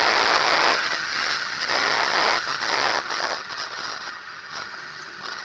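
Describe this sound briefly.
Air rushing over the onboard camera's microphone as the RC glider flies.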